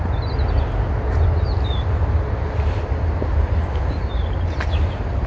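Rural outdoor ambience: a few short high bird chirps, three in all, over a steady low rumble, with a few faint clicks.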